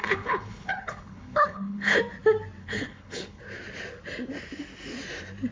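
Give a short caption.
A small child and a woman laughing.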